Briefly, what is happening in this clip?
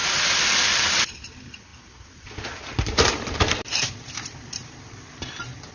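Strips of fish cake sizzling in a frying pan as syrup and soy sauce hit the hot pan.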